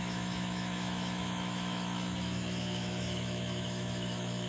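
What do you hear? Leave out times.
Steady low electrical hum from a transformer under power, with a faint hiss above it.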